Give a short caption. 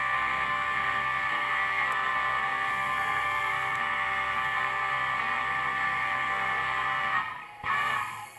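Underwater recording.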